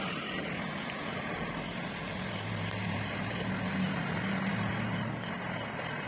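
Small handheld gas torch burning with a steady hiss, with a few sharp clicks.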